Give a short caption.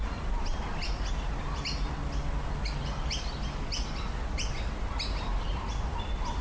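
Small birds chirping.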